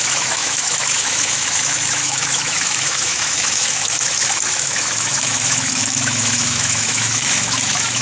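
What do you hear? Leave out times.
Thin water jets from a perforated PVC pipe splashing steadily into a tarpaulin fish pond, a continuous trickling hiss.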